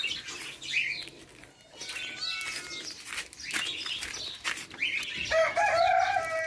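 Backyard chickens: short chirps and clucks amid rustling and knocks, then a rooster crows one long call starting about five and a half seconds in.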